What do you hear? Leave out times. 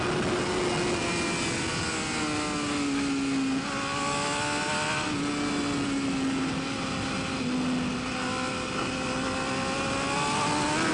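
A 2012 BMW S1000RR's inline-four engine running at racing speed. Its pitch climbs high, drops away, and climbs again several times as the rider shuts off and gets back on the throttle.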